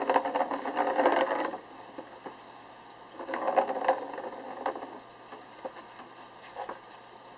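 Plastic ball rolling fast around the circular plastic track of a cat's track-and-scratch-pad toy as a kitten bats it: a whirring rattle for about two seconds, again briefly about three and a half seconds in, with a few sharp clicks of the ball and paws in between.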